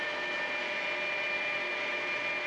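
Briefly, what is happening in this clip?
1968 Clausing Colchester 8050 geared-head engine lathe running under power: a steady whine from the motor and headstock gears at several fixed pitches.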